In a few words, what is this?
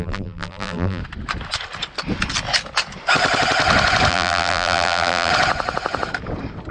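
airsoft gun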